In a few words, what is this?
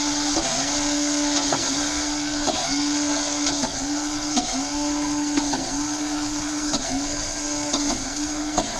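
electric motor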